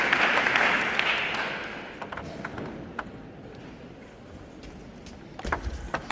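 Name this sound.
table tennis ball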